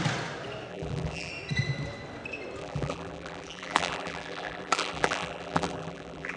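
Badminton rally: sharp cracks of rackets hitting the shuttlecock, several in quick succession in the second half, with short squeaks of court shoes and thuds of footsteps on the court floor.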